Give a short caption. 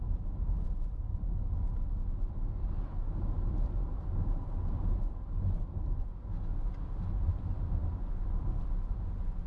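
Inside the cabin of a BMW 530d (E39) on the move.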